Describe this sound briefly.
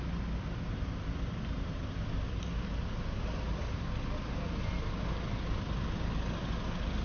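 Street ambience.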